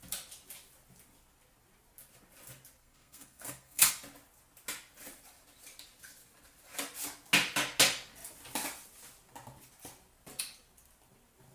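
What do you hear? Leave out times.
Hands handling cards, a cardboard box and metal Upper Deck Premier card tins: irregular clicks, knocks and rustles.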